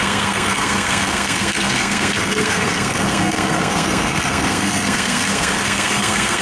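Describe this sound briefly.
Small battery-powered toy train motor running steadily, a light whirr with a low hum, as the copy Tomy Thomas engine pulls two coaches along plastic track, with a few small clicks.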